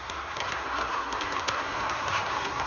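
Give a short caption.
OO gauge model DMU running over a Peco SL90 double slip: a motor hum that grows louder as the train approaches.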